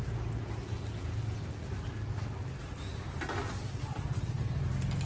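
Street-stall ambience: a steady low rumble, like engine or burner noise, with a short clink about three seconds in and the rumble swelling slightly near the end.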